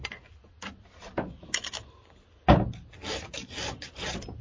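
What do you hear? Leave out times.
Flat file rasping in short strokes across the depth-gauge rakers of a chainsaw chain, through a depth-gauge tool.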